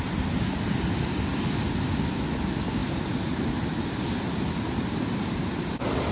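Ocean surf breaking and washing over a rocky shore, a steady low wash with wind buffeting the microphone. The sound changes abruptly about six seconds in, the hiss of the surf becoming brighter.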